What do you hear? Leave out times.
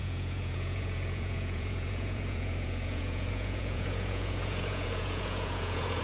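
Sonalika tractor's diesel engine running steadily under load as it drags a rotavator through a flooded paddy field. It grows gradually louder as the tractor comes up close.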